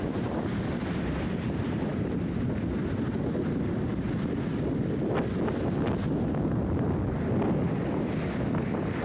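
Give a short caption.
Atlantic surf breaking and washing in close by, under strong gusty wind buffeting the phone's microphone in a steady loud rush.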